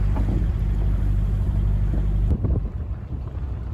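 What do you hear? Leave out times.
A sailboat's inboard engine running steadily under a boat.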